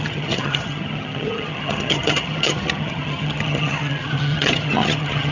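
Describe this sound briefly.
Packing tape being peeled off a cardboard box and the cardboard flaps pulled open: a run of sharp crackles and snaps of tape and cardboard, over a steady low hum.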